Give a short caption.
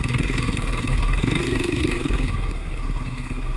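KTM dirt bike engine running while riding, its pitch rising and falling as the throttle is opened and closed.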